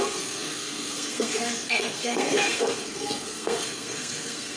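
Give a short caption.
Metal ladle stirring a thick curry in a metal pressure cooker, with irregular scrapes and clinks against the pot that leave a short ringing note, over a light sizzle from the cooking food.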